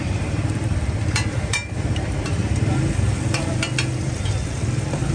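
Mutton liver frying in masala on a tawa, with a metal spatula knocking against the griddle several times near the middle, over a steady low rumble.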